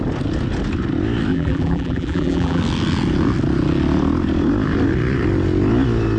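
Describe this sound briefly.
GasGas EX 250F four-stroke single-cylinder dirt bike engine running hard off-road. Its pitch rises and falls as the throttle is worked, with wind and chassis rattle loud on the handlebar-mounted microphone.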